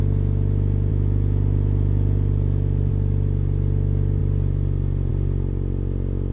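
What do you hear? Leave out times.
Turbocharged Lexus IS engine running through a new straight-through axle-back exhaust (muffler delete), at a steady fast idle after a cold start.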